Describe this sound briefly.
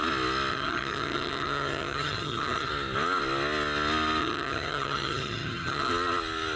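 Kawasaki KLX110 mini bike's single-cylinder four-stroke engine revving up and down repeatedly under riding load.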